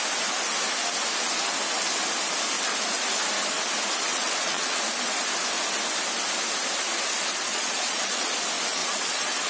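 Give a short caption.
Rain pouring down steadily, a dense even hiss with no breaks.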